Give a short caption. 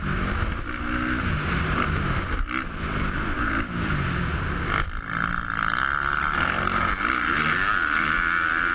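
Dirt bike engine ridden hard on a motocross track, revving up and dropping back over and over as the rider works the throttle and gears, heard loud and close from a camera mounted on the bike.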